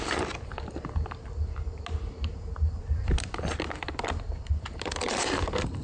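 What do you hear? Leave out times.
Dishes and utensils clinking and clattering as they are handled, with scattered knocks and rustling.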